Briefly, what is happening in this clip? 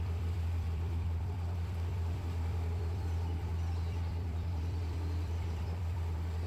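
Tour boat's engine running steadily at cruising speed, a deep even drone with a low hum, over the rush of the churned wake water.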